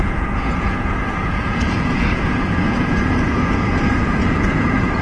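A rail vehicle running, a steady low rumble with several steady high whining tones over it.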